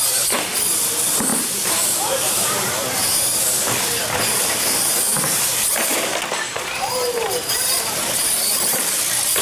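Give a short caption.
An R/C monster truck's motor and tyres running on a concrete floor: a steady hiss with a high whine that swells and fades with the throttle, under the murmur of spectators talking.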